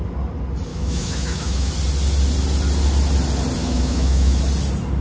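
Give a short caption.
Compressed air hissing from a tyre-inflator hose into a scooter tyre on a tyre-changing machine, as the newly fitted tyre is inflated. A few short blasts come first.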